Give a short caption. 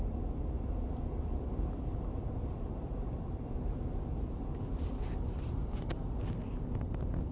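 Car driving, heard from inside the cabin: a steady low rumble of road and engine noise.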